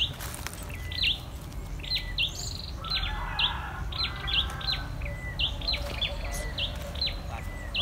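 A small bird chirping over and over: short, high, falling chirps, often in pairs, a couple every second, over a low rumble.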